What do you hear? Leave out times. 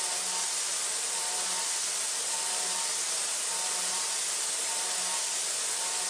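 DMG MORI CMX1100V vertical machining center high-speed milling a metal block with a Sandvik end mill in a hydraulic holder. There is a steady high hiss, and over it a cutting tone that keeps breaking off and coming back in short stretches as the cutter engages.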